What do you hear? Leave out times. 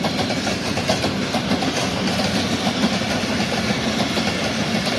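A passenger train running past close by.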